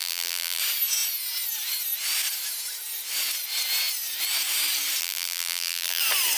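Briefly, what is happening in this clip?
Small angle grinder running against a cast-iron motorcycle cylinder head, a high motor whine over rough scrubbing noise that wavers as the disc is pressed on and eased off.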